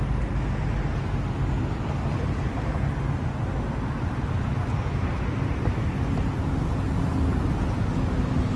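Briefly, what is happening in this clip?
Steady city street traffic noise: cars running past on the road with a constant low rumble.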